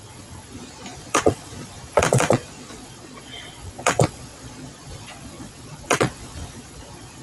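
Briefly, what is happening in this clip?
Computer mouse clicking.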